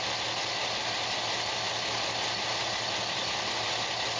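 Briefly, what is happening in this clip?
Diesel railcars running at a standstill, a steady engine drone.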